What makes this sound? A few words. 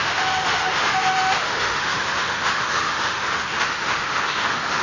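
applause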